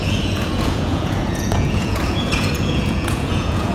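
Light, sharp ball bounces, a few of them around one and a half to two and a half seconds in, over the steady background noise of a large sports hall.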